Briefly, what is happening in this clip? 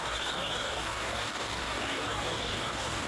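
Steady rush of water from a small waterfall and the rocky stream below it, splashing and trickling without pause.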